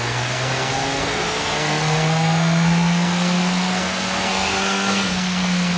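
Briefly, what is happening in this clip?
Turbocharged Volvo four-cylinder on a chassis dyno making a full-throttle baseline pull.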